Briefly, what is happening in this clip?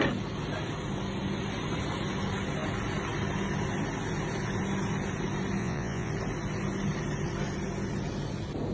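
Steady hum and rush of a commercial kitchen extractor hood running.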